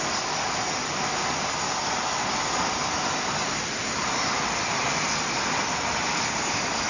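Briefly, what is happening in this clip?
Steady, loud hiss of gas burner flames and glass-forming machinery in a glassworks.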